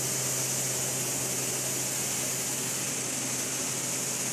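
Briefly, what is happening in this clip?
Five-fan gravity separator running: the steady hum of its fans and drive with an even rushing noise, unchanging throughout.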